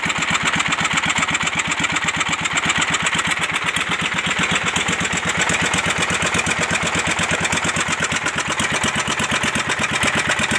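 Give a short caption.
Jiang Fa 24 HP single-cylinder diesel engine running steadily with an even, rapid chug.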